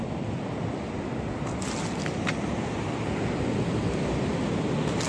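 Steady sound of surf washing onto the beach, with wind rumbling on the microphone. A few brief clicks come about one and a half seconds in and again near the end.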